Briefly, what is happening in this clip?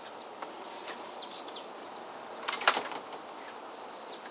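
Small birds chirping in short, high, irregular notes over a soft steady hiss.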